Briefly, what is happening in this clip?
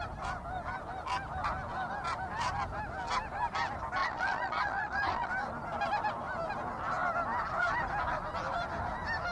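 A flock of snow geese calling busily, many honks overlapping into a continuous chorus.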